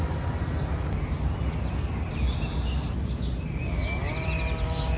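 Outdoor ambience: a steady low rumble with small birds chirping now and then. About four seconds in, a held pitched tone with several overtones joins.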